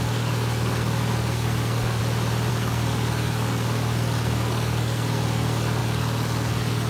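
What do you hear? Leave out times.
UL Power UL520iS air-cooled flat-six aircraft engine, new and on a break-in ground run, turning a wooden pusher propeller.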